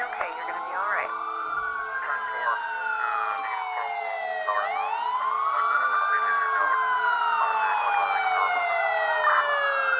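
Several emergency-vehicle sirens wailing at once, their pitches sweeping slowly up and down and overlapping. The sound cuts off suddenly near the end.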